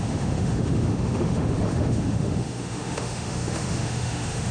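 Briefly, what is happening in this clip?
2005 Rheem Classic outdoor air-conditioner condenser unit running: a steady hum from the compressor and condenser fan with rushing air.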